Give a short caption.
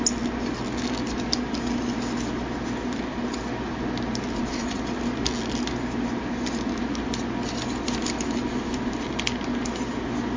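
Hard plastic parts of a transformable action figure clicking and snapping irregularly as they are folded and tabbed together by hand, over a steady low hum.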